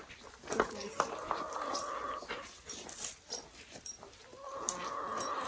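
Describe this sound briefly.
Footsteps of a person and dogs crunching on a dry, stony dirt path as they pass close by, a run of scattered crunches and clicks.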